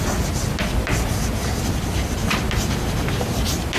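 Chalk writing on a blackboard: faint scratching strokes with a few light taps, the sharpest tap just before the end.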